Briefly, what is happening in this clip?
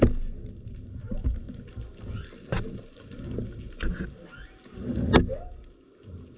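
Muffled underwater water noise picked up by a camera as a spearfisher swims: an uneven low rush that swells and fades, broken by several sharp clicks and knocks.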